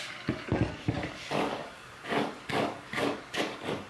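A few knocks, then a detangling hairbrush being pulled through long wet hair in quick, repeated strokes, about two to three a second.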